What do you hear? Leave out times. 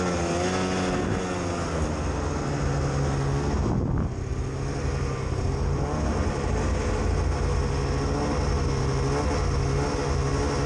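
Snowmobile engine running hard through deep snow, its revs rising and falling again and again as the throttle is worked.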